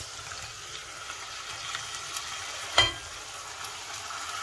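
Olive oil sizzling in a pot as chopped vegetables are tipped in and pushed around with a wooden spatula, with a sharp knock about three seconds in.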